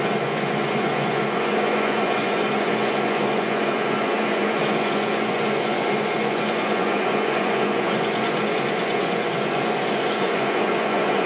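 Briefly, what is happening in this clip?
Metal lathe running.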